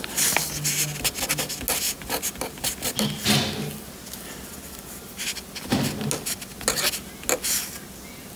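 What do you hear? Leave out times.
Green felt-tip pen writing on a paper worksheet: faint scratching strokes of handwritten figures, with a few sharp ticks among them.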